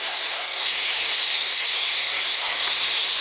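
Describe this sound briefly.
Power tool lightly grinding the gasket mating faces of aluminium engine covers (oil pan and timing cover): a steady, hissing whir in several stretches that change abruptly.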